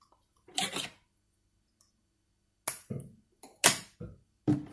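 A handful of short, sharp clicks and taps from snipping and handling thin coloured craft wire with small hand tools: one about a second in, then several close together in the last two seconds.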